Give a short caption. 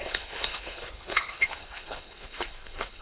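Close-miked eating of noodles: wet chewing, lip smacks and mouth clicks.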